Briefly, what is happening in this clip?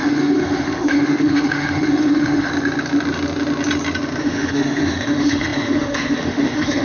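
QU-BD Revolution XL 3D printer running a print at 300 mm/s: its stepper motors give a steady hum and a fast, ever-changing buzz as the print head darts back and forth. A few light clicks sound along the way.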